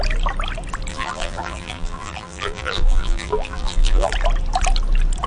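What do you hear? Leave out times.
Running water trickling and bubbling steadily, full of small bubbling blips, over a constant low rumble.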